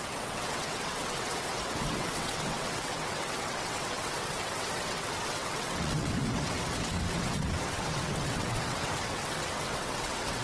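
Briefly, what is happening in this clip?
Steady rain falling, with rolls of low thunder.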